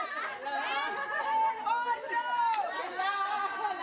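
A group of women's voices overlapping in lively chatter and calling out, with some longer drawn-out voiced notes around the middle.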